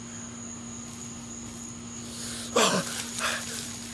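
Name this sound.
pouring liquid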